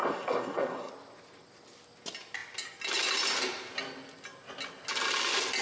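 Heavy metal clunks and scraping as the chain-hung final drive and sprocket of an Oliver OC46 crawler are worked against the frame: a quick run of knocks at the start, then two longer rattling scrapes about three and five seconds in. The final drive will not slide out, because its axle shaft sticks through too far.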